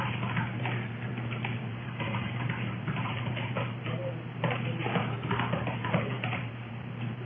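Computer keyboard typing: quick, irregular key clicks in runs as a line of code is entered, over a steady low hum.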